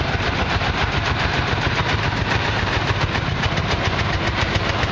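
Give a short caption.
Vintage tractor engines running as the tractors drive slowly past.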